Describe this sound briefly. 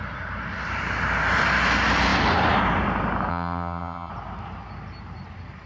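A road vehicle passing close by.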